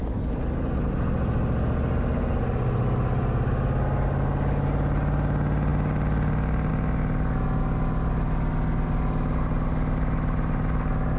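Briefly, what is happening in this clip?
Cummins V-555 'Triple Nickel' V8 diesel of a 1972 Brockway 358 truck running steadily under load while driving, heard from inside the cab.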